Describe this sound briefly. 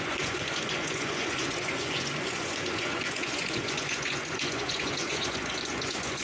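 Rain falling on wet paving and puddles: a steady hiss of water thick with the patter of drops.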